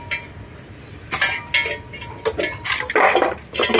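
Metal pole and round base of a standing electric fan being handled, giving scattered light metallic clinks and knocks, about eight in four seconds, some ringing briefly.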